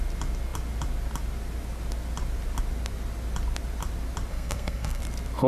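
Light, irregular clicks and taps, several a second, from the pen or mouse writing by hand on the screen, over a faint steady hum.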